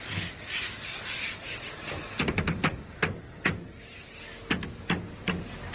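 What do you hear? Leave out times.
Hands rubbing and pressing a glued rubber mat down onto a metal seat frame.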